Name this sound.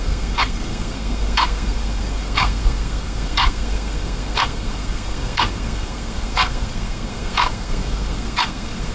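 clock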